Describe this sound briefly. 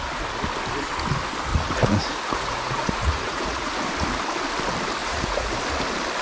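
Shallow stream running over a stony bed, a steady rushing hiss.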